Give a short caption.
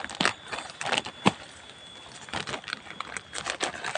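Hands working damp soil and a plastic polybag around a durian seedling's root ball.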